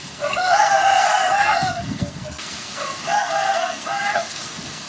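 Rooster crowing twice: a long, loud crow about half a second in, then a shorter, fainter one about three and a half seconds in.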